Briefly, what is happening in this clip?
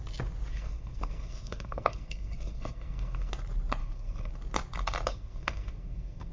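Crinkling and crackling of a silver metallic sticker sheet being handled and flexed, with scattered sharp clicks of paper and plastic.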